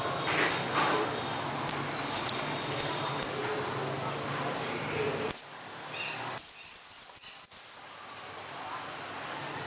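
Small caged songbird calling in thin, very high chirps: scattered single notes for the first few seconds, then a quick run of about five looping notes around seven seconds in.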